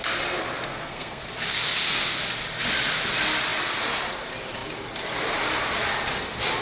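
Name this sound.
arcade ambience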